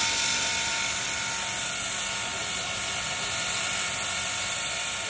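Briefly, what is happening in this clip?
Steam-hauled excursion train behind Baldwin 4-6-2 Pacific #425 rolling by: fast clicking and rattling of wheels and running gear with a hiss and a faint steady squeal.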